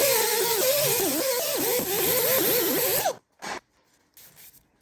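Right-angle die grinder with a blue sanding disc grinding down a weld on the sheet-steel cab panel, its whine wavering up and down as it bears on the metal. It stops suddenly about three seconds in, with one short blip just after.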